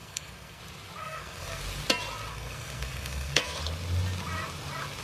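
Metal spatula stirring razor clams and bean sprouts in a steel wok, the shells clattering over a sizzle. The stirring starts about a second in, with two sharp clinks of the spatula against the wok.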